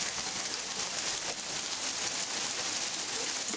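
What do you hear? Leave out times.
Heavy rain falling hard in a steady downpour.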